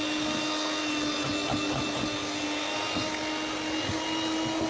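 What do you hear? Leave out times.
Electric hand mixer with twin beaters whisking milk into beaten egg yolks and sugar.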